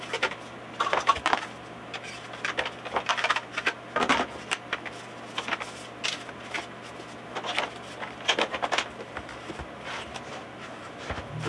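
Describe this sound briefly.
Brooder supplies being handled and set out.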